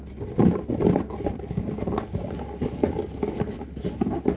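A cardboard shoebox being tipped and shaken by hand, the shoes inside sliding and knocking against its sides in irregular thumps, the loudest about half a second in and near the end.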